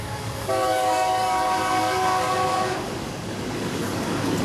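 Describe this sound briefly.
Freight train approaching: the low rumble of its diesel locomotives builds.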